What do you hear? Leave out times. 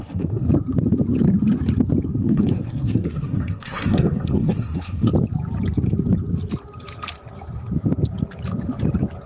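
Sea water sloshing and lapping against the side of a small wooden boat, rising and falling unevenly, with a few short knocks.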